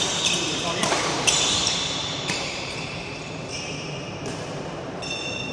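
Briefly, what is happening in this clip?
Badminton doubles rally in a large hall: sharp racket strikes on the shuttlecock, echoing, with short high squeaks of shoes on the court mat between shots.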